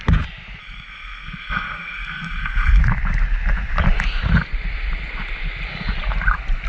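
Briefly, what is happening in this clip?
Muffled water sloshing and rumbling around a snorkeler's camera.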